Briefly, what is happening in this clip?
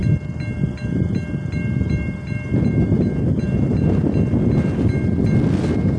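Railroad crossing warning bell dinging in quick repeated strokes over heavy wind noise on the microphone. The crossing is malfunctioning: its signals are active with no train present.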